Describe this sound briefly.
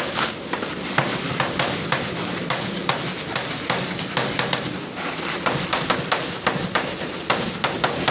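Chalk writing on a blackboard.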